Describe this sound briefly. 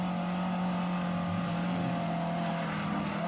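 Mitsubishi 4x4 SUV's engine held at high revs under load as it claws up a muddy, rutted slope, one steady engine note.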